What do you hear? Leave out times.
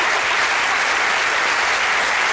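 Studio audience applauding: many hands clapping in a steady, even wash.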